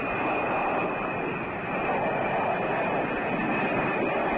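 Jet engines of a low-flying B-52 bomber: a steady roar with a constant high whine, recorded on a camcorder.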